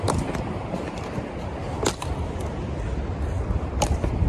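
Slow footsteps on a thin layer of frozen snow over a forest floor of leaves and twigs: three sharp crunches about two seconds apart, over a steady low rumble.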